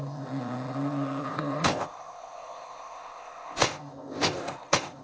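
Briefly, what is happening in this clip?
Brother EP-44 printer/typewriter printing line after line.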